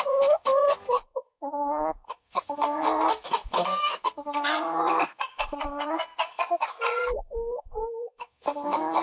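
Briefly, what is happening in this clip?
Hen cackling in repeated phrases.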